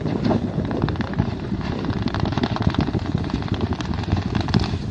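Open-pit coal mine production blast: charges in a row of drill holes detonating one after another, a dense rapid crackle of many reports over a deep rumble.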